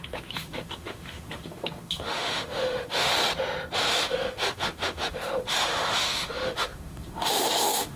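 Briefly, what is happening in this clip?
Close-miked eating sounds.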